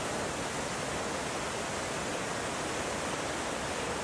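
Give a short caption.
Steady rush of water cascading down the walls of the 9/11 Memorial reflecting pool and into its square central void.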